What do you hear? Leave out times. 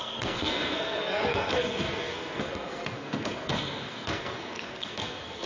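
Handballs bouncing on a wooden sports-hall floor at irregular intervals, with short squeaks of players' shoes on the boards as they cut and turn.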